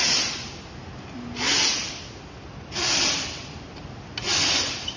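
Rasping, rubbing strokes, about one every second and a half, four in all, as screws are turned out of an electric scooter's deck cover plate with a hand tool.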